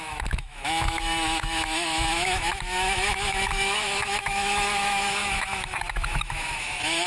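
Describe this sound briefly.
Dirt bike engine revving hard on a motocross track, its pitch climbing and dropping again and again through throttle and gear changes.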